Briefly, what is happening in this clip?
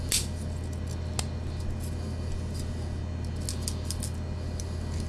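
Scattered metallic clicks and snicks of a Leatherman Signal multitool being handled, its tools opened and closed.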